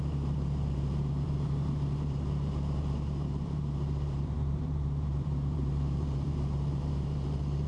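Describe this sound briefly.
Light aircraft's engine and propeller droning steadily in flight, heard inside the cockpit.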